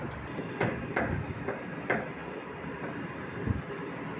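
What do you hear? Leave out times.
A metal spoon scraping and clinking against a large aluminium pot as poha (flattened rice) is stirred and mixed. The clinks come irregularly over a steady background rush.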